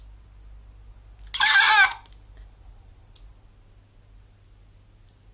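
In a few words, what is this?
mouth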